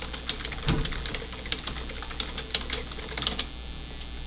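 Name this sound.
keyboard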